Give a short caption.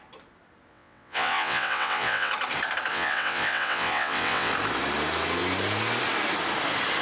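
First-generation Dodge Ram's 12-valve Cummins diesel being cranked by the starter, with a short pause.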